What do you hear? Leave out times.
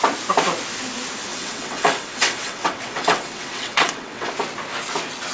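Light kitchen handling noise while salt and pepper are added to a salad: scattered soft clicks and taps.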